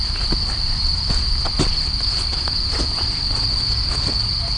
path of seasons, april meadow, piramida - wet grass